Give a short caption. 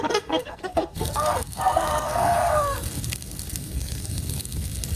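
Chickens clucking.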